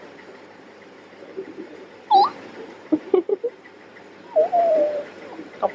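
A young child's playful, high-pitched vocal noises: a short squeak about halfway through, a few small giggling sounds, then a drawn-out, slowly falling "hooo" near the end.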